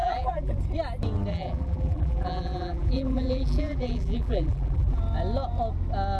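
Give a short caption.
Steady low engine and road rumble inside a moving van's cabin, under voices talking and laughing.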